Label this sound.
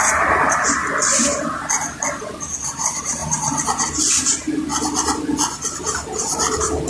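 pen writing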